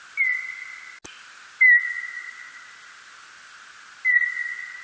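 Birdlike noctule bat (멧박쥐) calls: three short whistle-like calls, each a quick drop in pitch that settles into a steady tone and fades out, over a steady hiss. A faint click falls between the first two calls.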